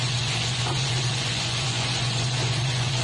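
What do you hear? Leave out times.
Chopped garlic, onion and tomato sautéing in hot oil in a metal wok: a steady sizzle, with a spatula stirring and scraping against the pan now and then. A low steady hum runs underneath.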